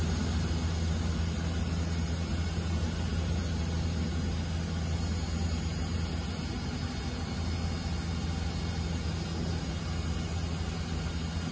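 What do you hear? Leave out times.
Steady engine drone inside an aircraft cabin in flight.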